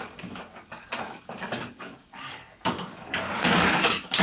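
Plastic parts of a Pilsan children's slide knocking, clicking and scraping as they are handled and refitted, with a louder stretch of scraping from about three seconds in.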